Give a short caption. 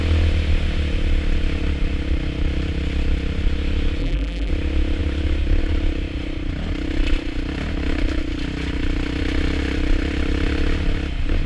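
Off-road motorcycle engine running as the bike is ridden over a rough dirt trail, its revs rising and falling with the throttle. Rattles and clatter from the bike over the bumps.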